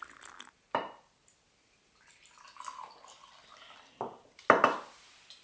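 Red wine poured from a glass bottle into a small drinking glass, with a few short, sharp sounds of drinking and glassware; the loudest comes just before five seconds in.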